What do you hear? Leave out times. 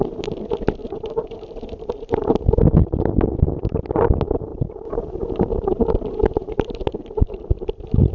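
Muffled underwater sound picked up by a submerged camera: a steady murmur of water studded with many sharp clicks and crackles, with louder rumbling stretches.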